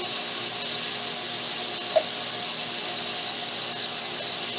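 Steady hiss with a faint hum underneath, and a single small click about two seconds in.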